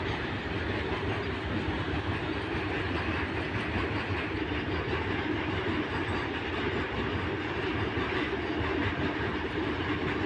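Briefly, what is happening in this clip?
Loaded open freight wagons of a goods train rolling past, their wheels making a steady rumble and clatter on the rails.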